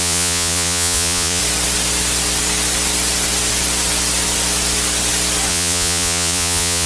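Steady electrical mains hum under a constant hiss, with nothing else standing out.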